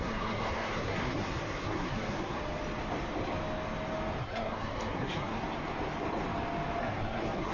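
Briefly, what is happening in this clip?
Tobu 30000 series electric train running, heard from inside the car.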